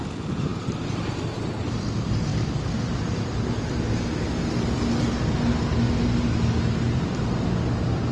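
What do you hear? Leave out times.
Steady background noise.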